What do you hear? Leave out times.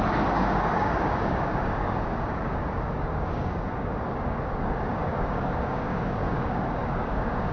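Road traffic.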